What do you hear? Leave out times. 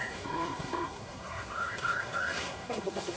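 Backyard chickens calling.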